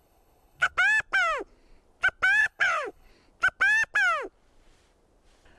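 Hand-blown quail call sounding three identical three-note calls about a second and a half apart, each a short note followed by two longer notes that arch up and fall away, in the pattern of the California (valley) quail's "chi-ca-go" call.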